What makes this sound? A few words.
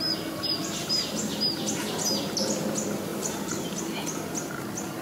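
bird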